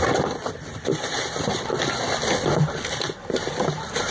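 Irregular clicks and crinkles of plastic packaging and small cosmetic containers being handled while products are taken out of an order box.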